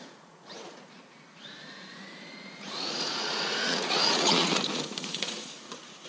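Traxxas Maxx RC monster truck's electric motor whining and rising in pitch as it speeds up, then the truck running loud close by for about two seconds before fading away.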